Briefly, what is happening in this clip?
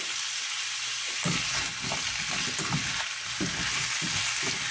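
Broccoli, carrots and onion sizzling in a hot wok, with a steady hiss, while a spatula stirs and tosses them.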